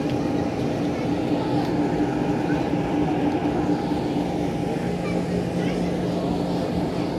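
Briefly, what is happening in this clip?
A steady low mechanical hum with a constant drone that holds unchanged throughout, like a motor or engine running.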